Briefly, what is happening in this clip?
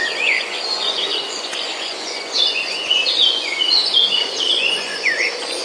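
Songbirds singing in repeated bouts of quick chirping notes over a steady, high insect trill that runs without a break.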